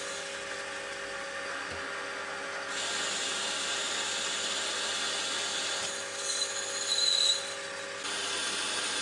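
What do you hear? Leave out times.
Metal lathe running while a boring bar cuts the inside of an aluminium ring.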